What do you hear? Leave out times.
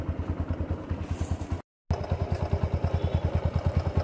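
TVS Apache 160's single-cylinder engine idling steadily in first gear, turning the raised rear wheel and chain.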